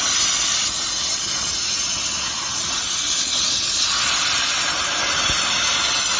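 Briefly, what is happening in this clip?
A high-pressure steam car washer's spray gun blasting steam at a car's lower body to knock off ice: a steady, loud hiss.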